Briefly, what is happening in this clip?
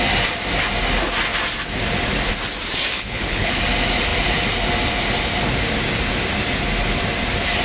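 Steady, loud hiss of compressed air from Gema powder-coating equipment running its automatic colour-change cleaning, over a steady machine hum.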